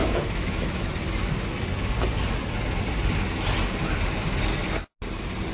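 A steady low mechanical hum, engine-like, with a few faint light clicks of small metal parts being handled. The sound cuts out for an instant near the end.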